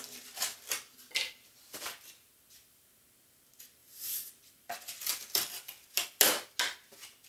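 Scratchy strokes and scrapes of a pen tracing on a sheet of craft board and of board pieces being shifted across a cutting mat, in two clusters of short sounds: one in the first two seconds and another from about four to seven seconds in.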